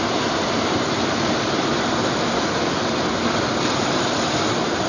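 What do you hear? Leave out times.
Motorised wooden fishing boat's engine running steadily as it crosses the surf, over the wash of breaking waves.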